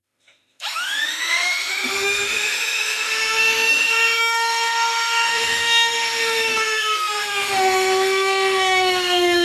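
Handheld trim router switched on, whining up to full speed about half a second in, then running steadily. Near the end its pitch sags a little as the bit cuts into the plywood edge, deepening the slot for a drawer lock's bolt plate.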